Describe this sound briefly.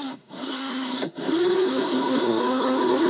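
Cordless drill-driver driving screws into the wooden formwork boards. The motor runs in several trigger pulls, each whining up in pitch and winding back down.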